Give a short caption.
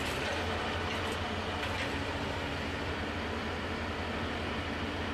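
Tractor engine running steadily while working a silage pit, its pitch shifting, a little fainter as it drives off along the stack and louder again as it comes back.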